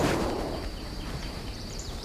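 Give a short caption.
A woman's slow, audible breathing.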